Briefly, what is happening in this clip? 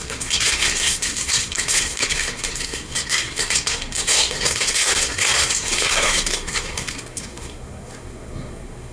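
Wrapper of a Panini Prizm retail trading-card pack crinkling and tearing as it is ripped open by hand.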